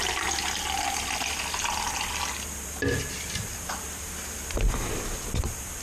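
Thick green juice pouring from a plastic pitcher into a glass, gurgling and rising slightly in pitch as the glass fills, for about two and a half seconds. About three seconds in comes a sharp knock as the pitcher is set down on the granite countertop, then two dull thumps near the end.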